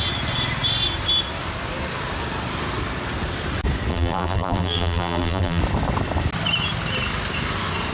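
A motorcycle riding through city traffic, heard from the rider's seat: a steady low engine and road rumble with the noise of surrounding vehicles. The rumble gets a little louder about three and a half seconds in.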